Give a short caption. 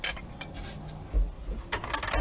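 Wooden floor loom being worked as its warp is wound forward with the brake eased: irregular sharp clicks and knocks from the ratchet, brake and frame, several bunched close together at a time.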